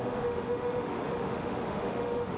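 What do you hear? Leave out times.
A passenger train's 25T coaches rolling past at speed: a steady, loud rush of wheels on rail.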